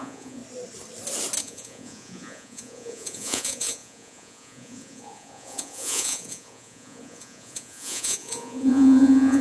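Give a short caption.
Needle and red thread being worked through dusuti cross-stitch cloth stretched in a plastic embroidery hoop: faint scattered taps, rustles and a few sharp ticks.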